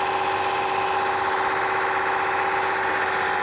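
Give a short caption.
HS SAM75 pocket spring assembler running steadily: a continuous mechanical drone with a held whine that does not change.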